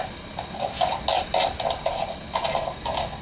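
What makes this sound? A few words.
propeller nut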